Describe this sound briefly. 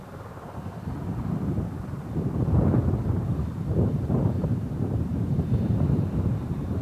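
Wind buffeting an outdoor microphone.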